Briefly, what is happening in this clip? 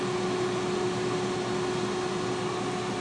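T-fal air fryer running while it cooks: a steady fan hum with a held tone.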